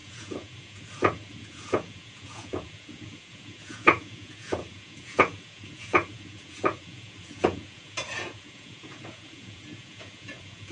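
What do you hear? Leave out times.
Kitchen knife slicing bitter gourd on a cutting board.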